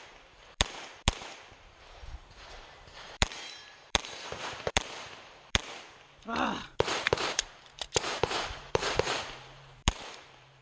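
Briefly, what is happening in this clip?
9mm Glock 34 pistol shots fired in quick pairs, string after string, during a USPSA stage, each crack trailed by a short echo.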